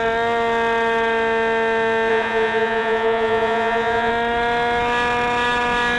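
Electric motor and propeller of a Teksumo foam flying wing in flight, heard from the camera on the airframe: a loud, steady whine whose pitch rises slightly about four and a half seconds in.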